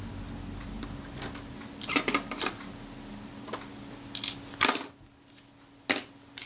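Small metal parts clicking and clinking: tweezers working the thin retainer ring and front rings off a camera's leaf shutter, and the rings being lifted and set down. A scatter of sharp, brief clicks starts about two seconds in.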